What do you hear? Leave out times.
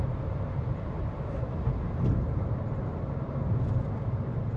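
Steady road noise inside the cabin of a Honda Civic cruising on the highway: a continuous low tyre-and-engine rumble.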